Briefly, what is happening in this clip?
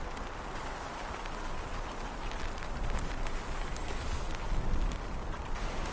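Footsteps on a forest floor thinly covered with snow and needle litter, with a steady low rumble underneath.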